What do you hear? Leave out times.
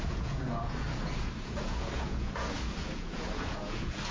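Footsteps on carpet and the rustle and handling noise of a body-worn camera as someone walks, with irregular soft knocks over a steady low rumble and faint indistinct voices.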